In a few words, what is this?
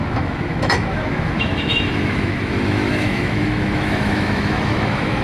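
road traffic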